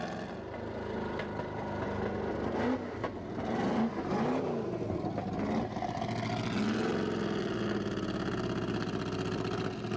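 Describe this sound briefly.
Ford GT40 Mk II's 7-litre V8 running through its short upright exhaust pipes, idling between repeated throttle blips.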